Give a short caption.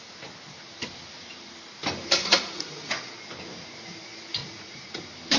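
Injection moulding machine cycling a lamp-lens mould.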